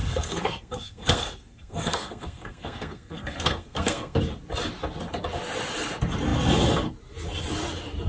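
Paperboard jigsaw puzzle pieces sliding and scraping over a tabletop as hands move and fit them, with scattered light clicks and taps. The sound is faint throughout.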